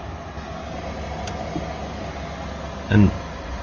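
Steady fan-like hum and hiss of powered-up cockpit equipment, with a faint click about one and a half seconds in.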